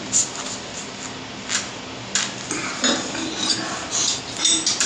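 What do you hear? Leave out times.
Light, irregular clicks and knocks as a wooden turning bar with two pegs is worked around a grey cylindrical adapter bolted to a metal plate, turning it on its seat. There are about a dozen short taps.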